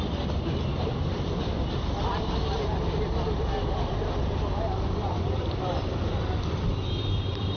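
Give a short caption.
Road traffic.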